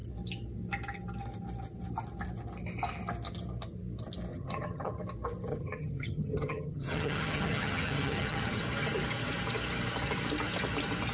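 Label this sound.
water tap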